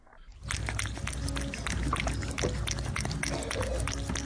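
Cat lapping milk from a saucer: a quick run of sharp clicks, several a second, starting about half a second in.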